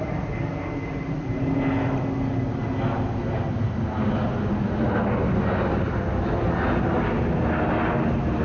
Wuhle, Ahrensfelde, Deutschland - residential area, pond ambience
the river Wuhle near its source in Ahrensfelde, just beyond the city border of Berlin. The river is almost invisible here, no flow, just a few wet areas and ponds.
(SD702, DPA4060)
Ahrensfelde, Germany, 23 May 2015, ~16:00